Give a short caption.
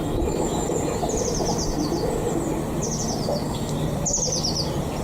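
Small birds chirping: about five short, high trills that fall in pitch.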